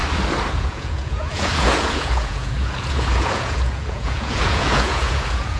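Small waves washing up on a sandy shore, the noise of the water swelling and falling every second or two, with a steady low wind rumble on the microphone.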